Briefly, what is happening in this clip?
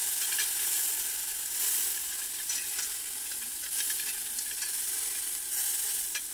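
Onion, dried red chilli and spice masala sizzling in coconut oil in a wide metal pan: a steady hiss with scattered small crackles.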